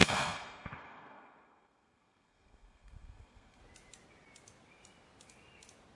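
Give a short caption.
A single shot from an original Civil War Starr .44 percussion revolver firing a paper cartridge.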